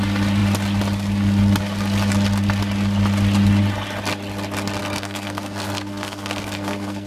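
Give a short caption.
Short-circuit arc on an overhead power line at a utility pole, buzzing with a steady low hum under continuous crackling.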